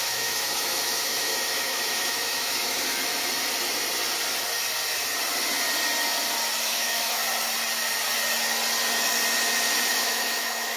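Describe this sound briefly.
Hair dryer running steadily, blowing air to spread and move wet fluid paint on the canvas.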